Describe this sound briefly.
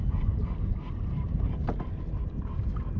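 A dog on a small boat making soft, quick, repeated sounds over steady wind rumble on the microphone and water moving around the hull.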